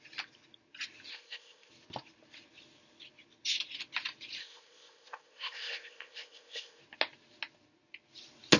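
Paperback picture book being handled and opened: irregular paper rustles, scrapes and crinkles as the cover and pages are turned, with a sharp knock near the end.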